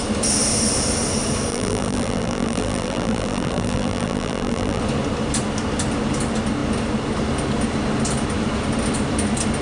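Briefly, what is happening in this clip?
Diesel engine and running gear of a ČD class 842 diesel railcar heard from the driver's cab, a steady hum while the train runs along.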